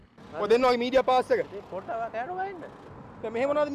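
Speech: a voice talking loudly in short phrases, after a brief pause at the start.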